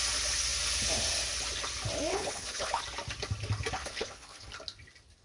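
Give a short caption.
Water poured from a plastic bottle into a hot aluminium kadhai of oil-fried peanuts and spices, splashing and hissing loudly as it hits the hot oil.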